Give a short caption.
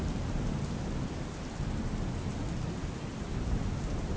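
Thunderstorm: steady rain with thunder.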